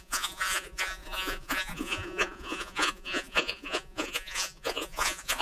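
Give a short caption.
Close-miked chewing and crunching of crispy fried chicken, with repeated sharp bites into the crust.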